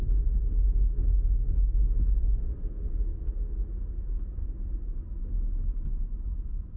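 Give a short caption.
Car driving on the road.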